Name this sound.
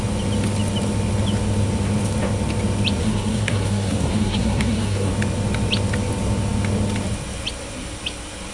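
chick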